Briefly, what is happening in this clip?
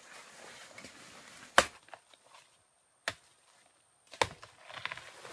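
A blade chopping into wood.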